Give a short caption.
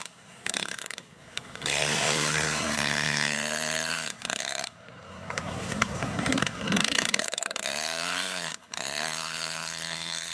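Mini dirt bike's small engine being revved as it is ridden.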